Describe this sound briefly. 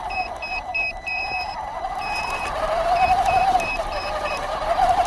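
Traxxas Stampede 4x4 RC car's electric motor and gearbox whining as it drives over gravel, the whine rising and falling in pitch with speed.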